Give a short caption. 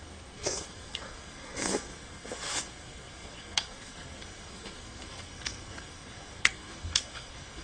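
Close-miked eating: chewing and mouth sounds with irregular sharp clicks of chopsticks against plastic takeout containers, and a few short louder rushes of noise.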